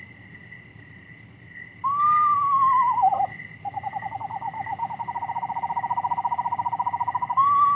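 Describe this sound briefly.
Eastern screech owl calling.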